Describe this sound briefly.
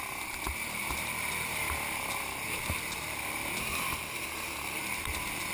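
ATV engine running as the quad rides a rough, rutted dirt trail, with occasional sharp knocks from the machine jolting over bumps.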